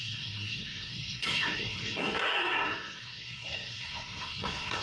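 A metal spatula knocking against a thin metal wok: a sharp click about one and a half seconds in, then a louder clang that rings on for most of a second, and two light taps near the end. Underneath, the low steady sizzle of green beans and carrots stir-frying.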